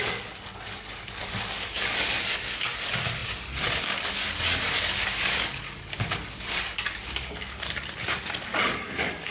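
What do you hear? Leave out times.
Plastic carrier bag rustling and crinkling as it is handled and opened, with occasional knocks as meat pieces are set down on a metal baking tray.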